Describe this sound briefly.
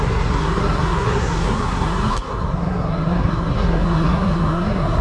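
City road traffic at a busy junction, with a steady engine hum from idling vehicles under the noise of passing cars.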